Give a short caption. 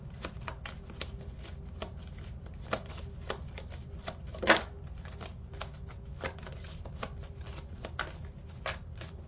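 Tarot cards being shuffled by hand.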